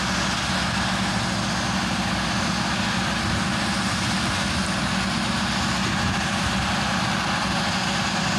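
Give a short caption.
John Deere combine harvesting dry soybeans with an old John Deere 8440 four-wheel-drive tractor and grain cart running alongside it as it unloads on the go; their diesel engines and the threshing machinery make a steady drone.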